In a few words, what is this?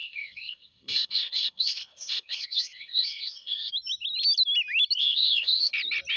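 magpie-robin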